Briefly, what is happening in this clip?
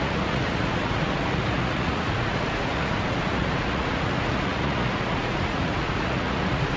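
Steady, unbroken noise of rushing water, as from a waterfall or fast mountain stream close by.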